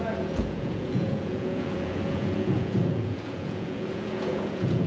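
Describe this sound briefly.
Steady hum of large barn ventilation fans under the shuffling of a herd of Holstein steers milling about in a pen.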